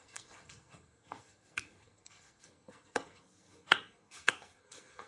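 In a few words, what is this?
rooster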